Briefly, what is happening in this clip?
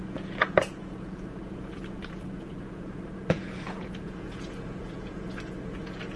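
Wet, creamy pasta mixture squishing as it is scraped out of a plastic container into a ceramic baking dish with a spoon. A few sharp clicks of the spoon against the container and dish come through.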